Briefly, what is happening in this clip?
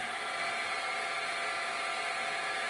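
Benchtop milling machine running steadily with a motor whine while drilling a hole in a knurled metal part.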